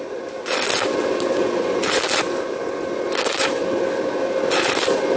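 Stick-welding arc crackling on thin galvanized square tube, with short louder sizzling bursts about every second and a half as the rod is worked along the corner joint.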